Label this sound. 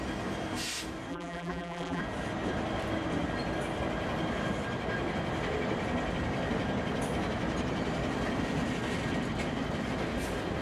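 diesel locomotive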